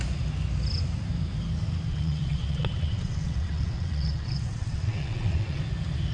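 A steady low rumble throughout, with faint brief high chirps and one sharp click about two and a half seconds in.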